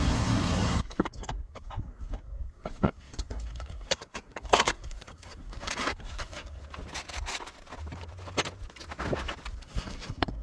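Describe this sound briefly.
Norwood LumberPro HD36 portable bandsaw mill running, its engine and band blade sawing through a white pine log.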